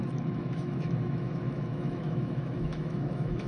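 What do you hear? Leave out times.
Hot water pouring from above into a steel pot and splashing over chicken bones.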